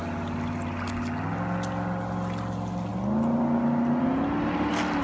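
454 big-block Chevrolet V8 of a 1979 Crusader tunnel-hull race boat running at speed on a hundred-mile-an-hour run. Its engine note climbs in two steps, then falls away near the end.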